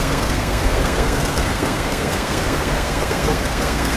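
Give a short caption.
Steady rain falling.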